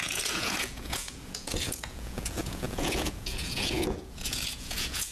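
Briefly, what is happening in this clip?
Peel-off lids being torn back from small plastic dipping-sauce cups, with crinkling, crackling and scraping as the lids and cups are handled.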